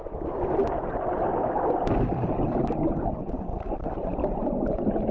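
Muffled, steady rushing and bubbling of water heard through a submerged camera, as a person churns the water around it, with a few faint clicks.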